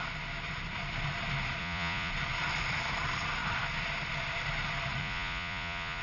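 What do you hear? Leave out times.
Motorcycles on the move: steady engine and wind rush at road speed.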